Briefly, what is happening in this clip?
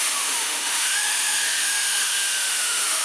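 Makita cordless brushless chainsaw cutting through rough-sawn treated timber posts: an electric motor whine with the chain rasping through wood.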